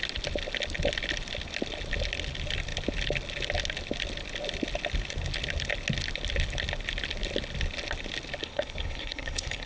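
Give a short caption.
Underwater sound on a coral reef, picked up by a submerged camera: a steady hiss thick with short, sharp clicks and crackles, over a low rumble of moving water.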